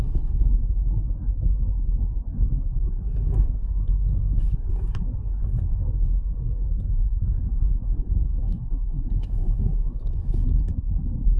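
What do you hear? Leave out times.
2025 MG HS being driven: a steady low rumble of engine and road noise, with scattered light clicks and brief hisses.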